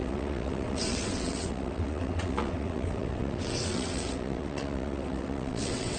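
WD-40 aerosol can spraying three short hissing bursts, each under a second, a couple of seconds apart, one shot into each cup of acrylic paint.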